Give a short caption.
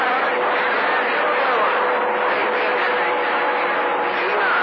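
CB radio receiving skip on channel 28: several distant stations talking over one another through the receiver's speaker, hard to make out.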